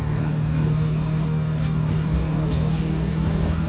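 Auto-rickshaw's small engine running steadily as it drives along the road, heard from inside the open-sided passenger cabin with a steady low hum over road rumble.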